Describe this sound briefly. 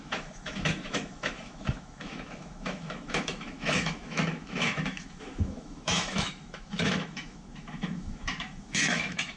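A hand screwdriver takes screws out of a GE dishwasher's black plastic kick plate, and the panel is handled, making irregular clicks, scrapes and knocks of metal on plastic. A few sharper knocks stand out.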